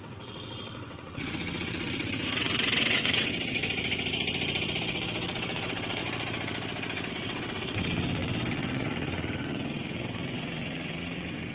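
Engine of a moving vehicle running, heard from on board, with a hiss of road noise; the sound gets abruptly louder about one and a half seconds in.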